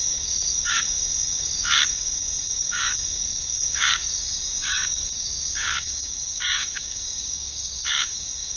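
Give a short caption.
Night chorus of insects, a steady high trill.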